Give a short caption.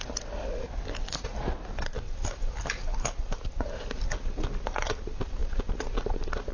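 Biting and chewing a chocolate-coated ice cream bar studded with chopped nuts: the hard chocolate shell cracks and crunches in many sharp crackles.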